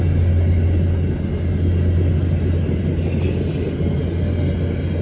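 VIA Rail passenger cars rolling past on the track: a steady low rumble of wheels on rail, with a thin high whine coming in about one and a half seconds in.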